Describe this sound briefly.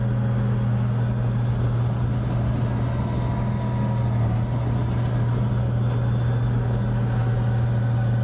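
Shantui bulldozer's diesel engine running steadily while it pushes sand: a loud, constant low hum with fainter steady tones above it.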